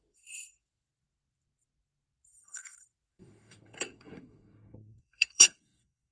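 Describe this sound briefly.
Sharp clinks and clicks of containers and sequins against a glass baking dish, in scattered clusters, some with a brief glassy ring.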